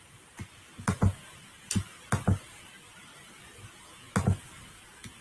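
About five computer mouse clicks at irregular intervals, each heard as a quick press and release, with near silence between them.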